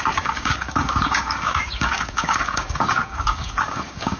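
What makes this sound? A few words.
dog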